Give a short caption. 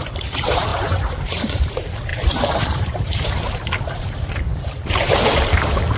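Canoe paddle strokes in choppy water.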